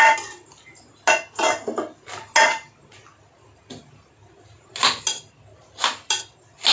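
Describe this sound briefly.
Kitchen knife chopping vegetables on a wooden cutting board: about a dozen sharp, irregularly spaced knocks of the blade striking the board.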